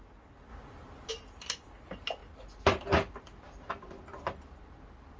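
Kitchenware clinking and knocking: about ten sharp clinks over some three seconds, the loudest two in the middle.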